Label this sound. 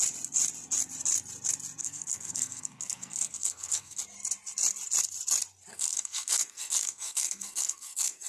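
fish scaling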